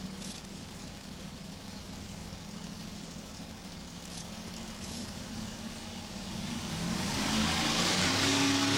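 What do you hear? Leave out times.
Chevrolet 4x4 modified pulling truck's engine running steadily at low revs while hooked to the sled.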